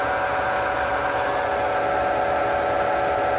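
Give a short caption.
Hotpoint front-loading washing machine running with freshly replaced drum bearings: a steady mechanical hum with a whine.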